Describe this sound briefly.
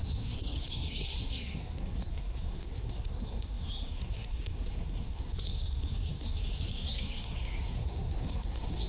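Campfire crackling, with many small pops over a steady low rumble.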